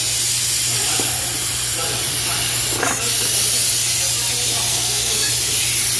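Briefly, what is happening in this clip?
Compressed air hissing steadily through a GISON GP-SA20-60 pneumatic vacuum suction lifter as its tip holds and lifts small loads, over a steady low hum.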